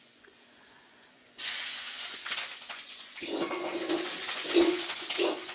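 Green chillies dropped into hot oil and browning cumin seeds in a kadhai, starting a sudden loud sizzle a little under one and a half seconds in that carries on steadily.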